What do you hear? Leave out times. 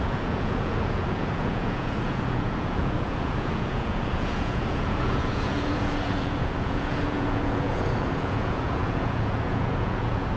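City street traffic: a steady wash of passing vehicles.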